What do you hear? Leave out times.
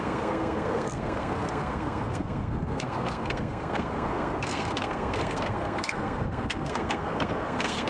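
Socket wrench on an extension turning a bolt inside a car door.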